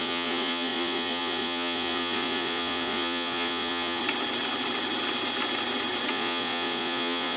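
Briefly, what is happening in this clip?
Mini-lathe running at a steady speed, its motor and gear train giving an even mechanical whir with a high whine, as a 0.5 mm drill bit is fed into a spinning brass workpiece.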